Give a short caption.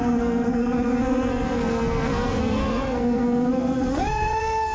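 FPV freestyle quadcopter's brushless motors and propellers buzzing steadily.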